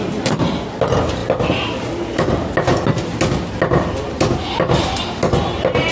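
Heavy butcher's cleaver chopping goat meat on a wooden chopping block: sharp knocks, about two a second, unevenly spaced.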